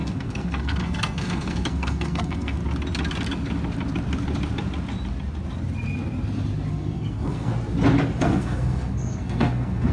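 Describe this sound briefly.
Engine of a WWII Stuart light tank running with a steady deep drone as the tank drives past close by.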